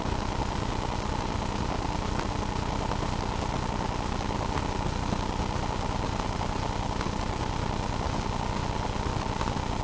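Steady low hum and hiss with a few faint ticks, unchanging throughout.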